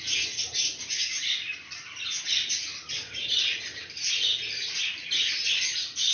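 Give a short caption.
Lovebirds chattering: a continuous stream of rapid, shrill chirps and squawks.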